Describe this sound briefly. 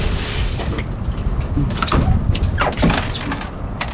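Cobia being lifted out of a boat's fish box of ice slush and loaded into a plastic dock cart.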